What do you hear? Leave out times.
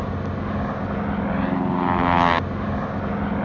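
Aerobatic biplane's propeller engine flying its smoke-trailing routine overhead. The engine note swells and glides up and down in pitch as the plane manoeuvres.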